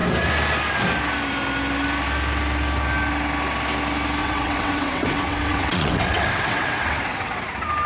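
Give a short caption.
Peterbilt 320 garbage truck with a McNeilus Meridian front-loader body revving its engine to drive the hydraulic arms as the forks lift a dumpster overhead.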